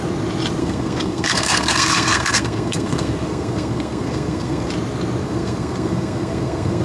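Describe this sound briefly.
A person chewing crispy KFC fried food, crunching and crackling in bursts.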